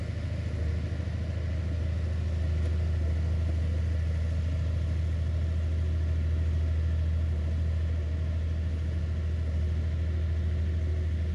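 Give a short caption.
Komatsu bulldozer's diesel engine running steadily with a deep drone.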